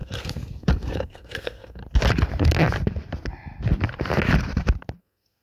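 Stiff card being handled and cut with scissors, crinkling and crunching in irregular bursts with a few sharp snips, stopping abruptly about five seconds in.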